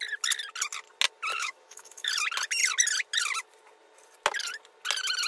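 A woman's voice played back sped up, high-pitched and squeaky, talking in short stretches with brief pauses, with a couple of light knocks.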